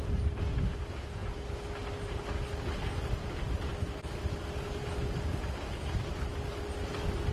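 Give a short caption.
Machinery at a construction-waste recycling plant running: a steady low rumble with a constant hum over it, and a few faint knocks.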